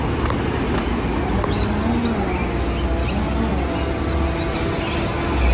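Birds chirping in short, scattered calls over a steady low rumble of outdoor wind and distant traffic, with two sharp clicks about a half and one and a half seconds in.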